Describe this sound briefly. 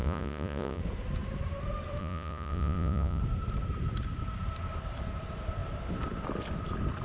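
Metroboard electric skateboard motor whining at speed.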